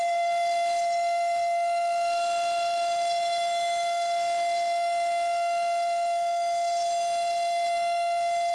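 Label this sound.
fire siren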